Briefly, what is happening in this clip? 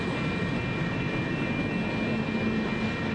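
Double-stack container freight train rolling past a grade crossing: a steady loud rumble with several high-pitched tones held over it.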